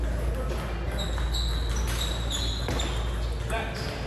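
Table tennis ball struck with a paddle and bouncing on the table: one sharp click about three seconds in, then a few lighter clicks just before the end, over background voices.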